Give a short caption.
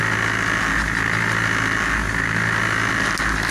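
Steady hum of a car engine, heard from inside the cabin.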